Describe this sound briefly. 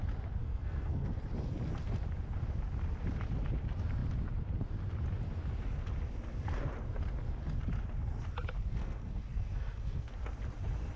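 Wind buffeting an action camera's microphone during a fast mountain-bike descent: a loud, steady low rumble.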